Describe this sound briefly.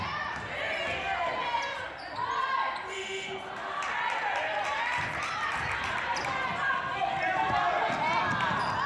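A basketball bouncing on a hardwood gym floor, with crowd chatter and shouting filling a large school gymnasium.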